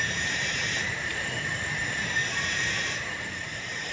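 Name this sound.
cicada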